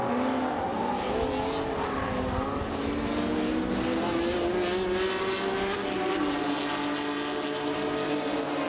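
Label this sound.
race car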